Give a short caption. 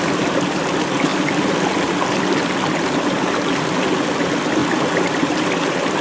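Small stream running and splashing steadily over rocks in a little cascade.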